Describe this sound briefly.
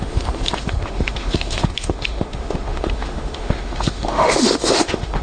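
Close-miked eating of thick sauced noodles: four long wet slurps.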